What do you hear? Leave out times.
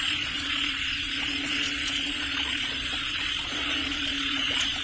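Chorus of frogs calling at night, a low pulsing croaking that goes on steadily, with a steady higher trill above it.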